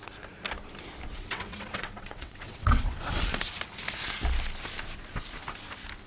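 Paper being handled and rustled against a lectern close to its microphone: scattered light clicks, a sharp knock about two and a half seconds in, then rustling and a second, softer knock.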